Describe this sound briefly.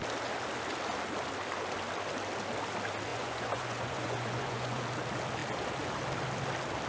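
Shallow mountain creek running over cobbles, a steady rush of water.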